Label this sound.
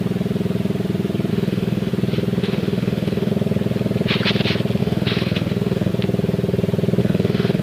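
boat engine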